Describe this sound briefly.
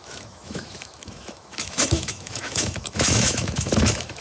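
Trampoline mat thumping as a child bounces and lands on it.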